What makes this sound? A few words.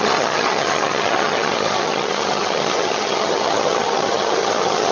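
ocean waves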